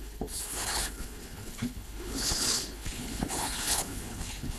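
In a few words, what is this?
marker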